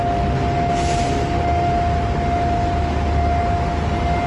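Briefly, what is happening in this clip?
Steady single-pitch warning tone of a railway level-crossing signal sounding continuously over city traffic rumble.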